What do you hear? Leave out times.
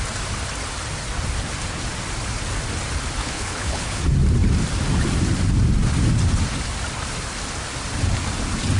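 Steady rain falling, with low rumbles of thunder rolling in several times.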